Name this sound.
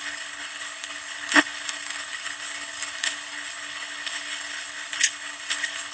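puzzle parts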